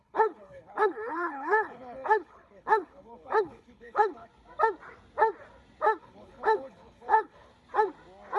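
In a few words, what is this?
dog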